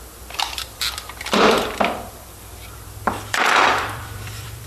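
Handling noise as over-ear headphones are taken off and put down on a desk: a few light clicks, then two louder knocks, each followed by a short rustle that fades.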